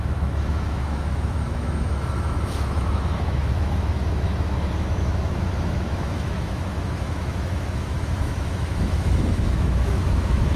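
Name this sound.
locomotive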